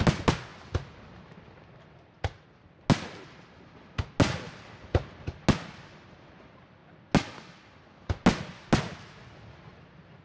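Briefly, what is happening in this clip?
Aerial fireworks shells bursting.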